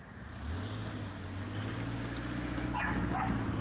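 A motor vehicle's engine hum, starting under a second in and growing steadily louder as it approaches, with two short dog barks about three seconds in.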